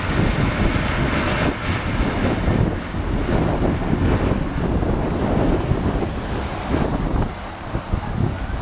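Caterpillar 950K wheel loader running as it drives across loose sand, with wind buffeting the microphone.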